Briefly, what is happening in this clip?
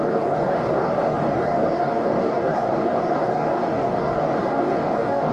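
Machine tool running steadily while a drill bit bores into a broken-off exhaust manifold bolt in a Ford 460 big-block cast iron cylinder head, a constant droning hum with a faint metallic rattle.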